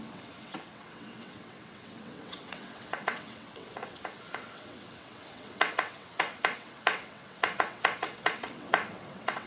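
A run of sharp metal clicks from a hand tool fastening the scooter's positive battery terminal bolt: a few scattered clicks, then about three a second for several seconds. A steady high-pitched whine runs underneath.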